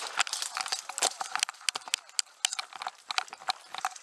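Footsteps crunching over debris-strewn dirt with the clatter of kit and rifle, an irregular run of sharp clicks and crunches as a player moves into cover.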